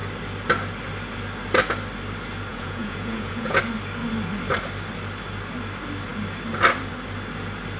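Fresh red chillies dropped by hand into a plastic blender jug, giving five light, irregular taps over a steady low hum.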